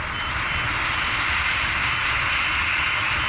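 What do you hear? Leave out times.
Wind rushing over the microphone of a camera mounted on a flying paraglider pilot's harness, a steady rumble that swells and eases as the glider circles.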